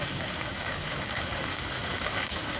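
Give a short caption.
Footsteps pushing through forest undergrowth, with leaves and brush rustling and four sharp twig snaps.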